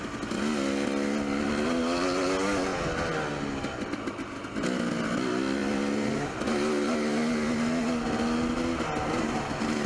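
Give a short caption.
Dirt bike engine heard close up from the rider's own bike, pulling hard through the gears: its pitch climbs, drops back at each gear change and climbs again, over and over.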